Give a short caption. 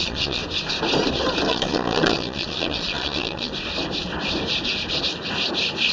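Rapid, rhythmic scrubbing.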